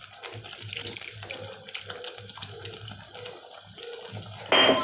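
Water pouring in a stream into a pan of thick pea ragda to thin it out. A single sharp clink comes near the end.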